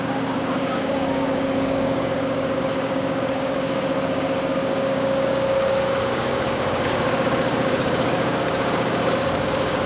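Richpeace chenille embroidery machine running and stitching: a steady mechanical hum with a fast, even needle clatter. A lower tone in the hum drops out about halfway through.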